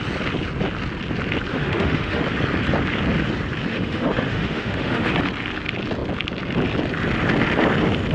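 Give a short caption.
Mountain bike rolling fast along a dirt trail, its tyres crunching over gravel and the bike rattling, with wind rushing over the microphone.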